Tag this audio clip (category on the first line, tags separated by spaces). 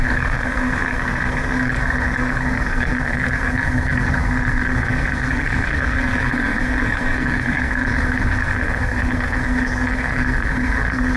Soundscapes > Nature
Dendrophone field-recording phenological-recording alice-holt-forest natural-soundscape nature sound-installation data-to-sound modified-soundscape artistic-intervention